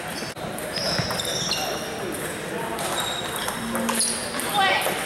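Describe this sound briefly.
Table tennis balls clicking against tables and paddles from the many tables in a busy gym hall, with voices carrying in the room.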